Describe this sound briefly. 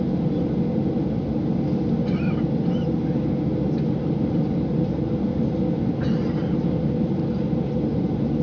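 Cabin noise inside a Ryanair Boeing 737-800 taxiing: a steady low drone from its CFM56 engines at taxi power.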